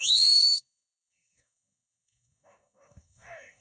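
A handler's sharp rising whistle, about half a second long, right at the start: a command to a working stock dog herding cattle.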